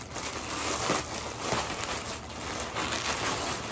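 Clear plastic garment bag crinkling and rustling as it is pulled open by hand.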